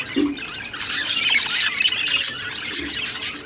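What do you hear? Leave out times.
A flock of budgerigars chattering.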